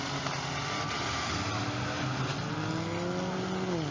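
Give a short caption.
Several gutted compact demolition-derby cars' engines running hard and revving up and down as they ram and push each other.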